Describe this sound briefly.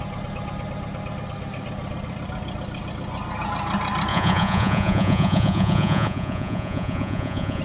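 Engine of a small red ride-on loader with pallet forks, running steadily.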